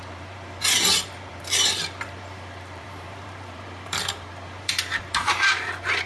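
Metal tongs scraping against the bottom and sides of a cast iron pot while stirring pieces of pork in broth: short rasping strokes about a second in and near two seconds, then a quicker cluster from about four to six seconds.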